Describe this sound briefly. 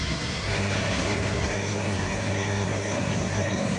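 Airliner engines at taxi power from an Airbus A321, mixed with the steady hum of other aircraft engines running on the airfield.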